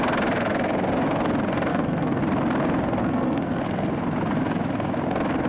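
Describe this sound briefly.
CH-53E Super Stallion heavy-lift helicopter hovering low, its three turbine engines and seven-blade main rotor making a loud, dense noise.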